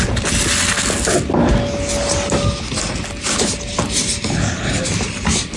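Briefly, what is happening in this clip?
Kitchen handling sounds of food preparation: scattered rustles, light knocks and scrapes, a dozen or so short sharp sounds spread irregularly, with a faint steady hum underneath.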